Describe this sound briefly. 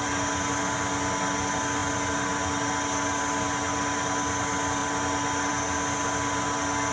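Harrison 400T CNC lathe running with its spindle turning while the tool takes a light facing cut on aluminium bar stock: a steady machine hum with a constant high whine.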